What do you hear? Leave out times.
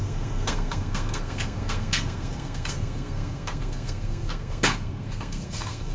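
Irregular clicks and clatter of plastic and metal parts being handled and fitted inside the open paper path of a Xerox WorkCentre 7500-series copier, over a low steady hum.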